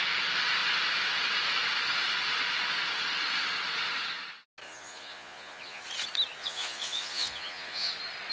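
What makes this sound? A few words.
train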